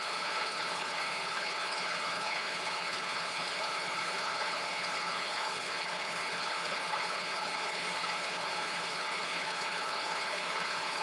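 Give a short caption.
Home-movie film projector running: a steady mechanical whir with several constant motor tones, unchanging throughout.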